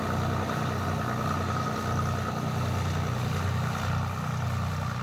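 Cessna T303 Crusader's twin turbocharged piston engines running at taxi power: a steady low throb with a slow pulsing beat and a thin whine above it, dropping off near the end.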